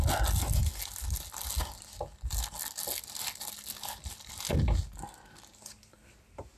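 Rustling and light knocks of small items (sewing kits, a lighter) being stuffed back into the pocket of a car's sun visor, with one sharper knock about four and a half seconds in.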